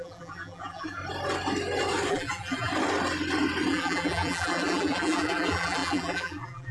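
Steady low engine hum of the vehicle being ridden, with a rush of wind noise over the microphone that swells about half a second in and dies away near the end.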